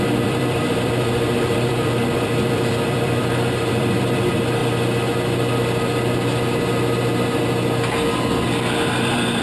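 Gallmeyer & Livingston Grand Rapids surface grinder running, its spindle drive motor and hydraulic pump giving a steady hum with several constant tones. A click comes about seven and a half seconds in, and a higher whine joins after it.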